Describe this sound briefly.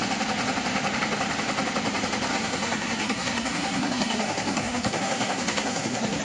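Narrow-gauge steam tank locomotive 99 7247-2 working up a steep grade with a passenger train, growing louder as it approaches.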